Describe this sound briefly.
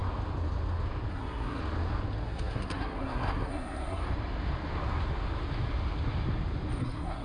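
Steady rumble and rush of a mountain bike being ridden along a city street, tyres on the road and air past the microphone, with a few short clicks and rattles from the bike.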